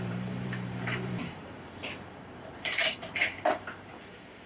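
A few light metallic clicks and clacks, about three seconds in, from handling and loading an Air Venturi Avenger Bullpup PCP air rifle. A steady low hum stops about one and a half seconds in.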